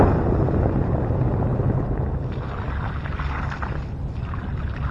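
Water hissing and splashing on the hot ashes of a campfire as it is doused. It is loudest at the start and dies away within the first half-second, then fainter pouring and sizzling follow a few seconds in as more water goes on.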